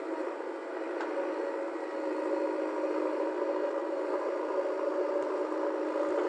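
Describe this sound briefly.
JCB 3DX backhoe loader's diesel engine running steadily under load while the backhoe digs and dumps soil, with scattered scrapes and clicks from the bucket and earth. The engine sounds thin, its low rumble cut off.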